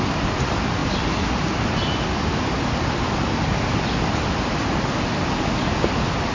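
Steady outdoor background noise: an even hiss with a low rumble and a few faint ticks, and no call from the bird.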